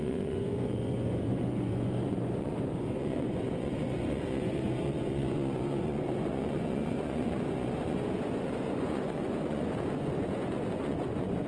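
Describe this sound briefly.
Stock 2012 Ducati 1199 Panigale's 1198 cc Superquadro V-twin at track speed. The engine note climbs, holds and drops again as the bike accelerates and eases off through corners. Heavy wind rush sounds over it.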